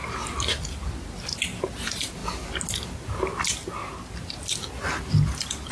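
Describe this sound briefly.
Close-miked chewing of a soft red bean bun, full of irregular sharp, wet mouth clicks.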